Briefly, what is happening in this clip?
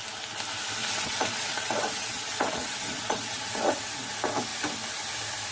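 Chopped onion and garlic sizzling in hot mustard oil in a steel kadhai. A perforated steel spoon stirs them, with scattered scrapes and taps against the pan.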